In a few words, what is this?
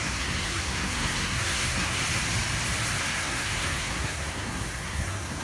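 thunderstorm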